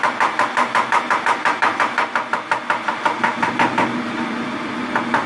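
Kitchen knife chopping a banana into slices on a plastic cutting board: quick, even taps of the blade on the board at about six a second, stopping for about a second some three and a half seconds in, then starting again.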